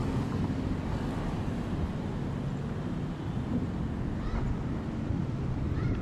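City street traffic ambience: a steady low rumble of engines and road noise from passing cars, with a few short faint higher sounds near the end.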